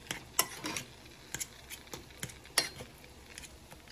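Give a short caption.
Metal fork mashing potatoes in a stainless steel saucepan, clinking and scraping against the pot in irregular strokes.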